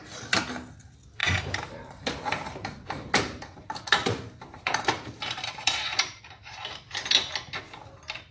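Chrome Pro Liner exhaust pipe clinking, knocking and scraping metal on metal against the motorcycle's frame and mountings as it is worked into place, in irregular strokes.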